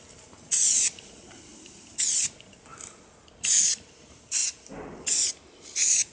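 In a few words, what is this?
spray paint can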